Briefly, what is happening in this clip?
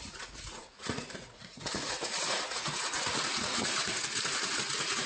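A cardboard cake-mix box being torn open and the plastic bag of mix inside it crinkling.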